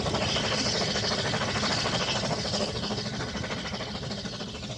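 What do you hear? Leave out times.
Narrow-gauge steam train running on the track, its noise fading steadily as it draws away.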